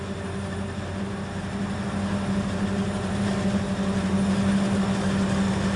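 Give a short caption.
Heavy farm machinery running steadily at work: a forage harvester chopping maize with tractors alongside.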